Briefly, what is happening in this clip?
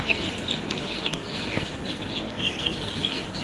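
A flock of five-week-old chicks (Barred Plymouth Rocks, Golden Buffs and Easter Eggers) cheeping without pause, many short high peeps overlapping, over a steady low hum. A few sharp clicks stand out above the cheeping.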